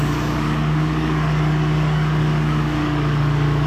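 Steady mechanical hum from the overhead crane running as it carries the suspended rollback bed, one unbroken low tone at an even level.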